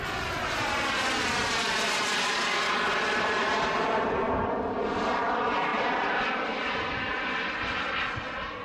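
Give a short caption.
Boomerang RC jet's small gas turbine flying past.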